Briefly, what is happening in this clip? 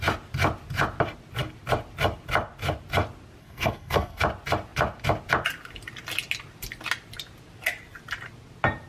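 Chef's knife chopping green onion and carrot on a wooden cutting board.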